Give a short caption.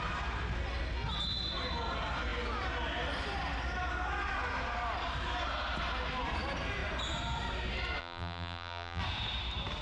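Indoor basketball game: a basketball bouncing on a hardwood gym floor, with a few short high squeaks, over steady overlapping chatter from spectators in the echoing hall.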